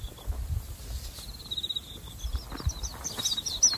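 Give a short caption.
Small birds chirping on and off.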